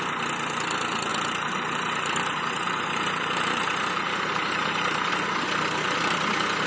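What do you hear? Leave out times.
Massey Ferguson 1035 tractor's three-cylinder diesel engine running steadily under load while it pulls a disc plough through dry soil, growing gradually louder.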